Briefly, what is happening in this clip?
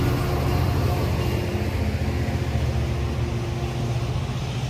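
Metra commuter train's diesel locomotive running close by, a steady low engine rumble with the noise of the train over it.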